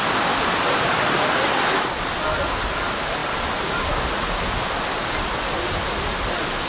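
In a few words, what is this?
rushing noise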